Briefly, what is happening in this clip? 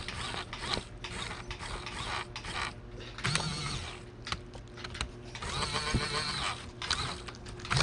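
Rapid, irregular clicking and rattling of a plastic radio-controlled forklift and the camera mounted on it, jostled close up as several cats push against it and lick treat paste from it.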